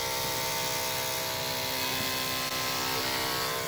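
Corded electric dog clipper with a #7 blade running with a steady buzzing hum as it is pushed through a small dog's coat. The blade is dragging through the fur because it is not sharp enough.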